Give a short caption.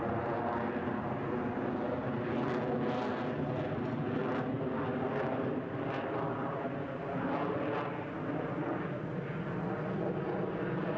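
Loud, continuous jet engine noise from an F-22 Raptor's twin Pratt & Whitney F119 turbofans as it flies overhead, with a sweeping, phasing whoosh as the aircraft passes.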